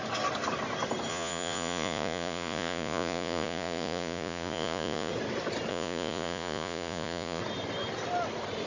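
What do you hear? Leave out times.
Street traffic noise with heavy trucks running and indistinct voices.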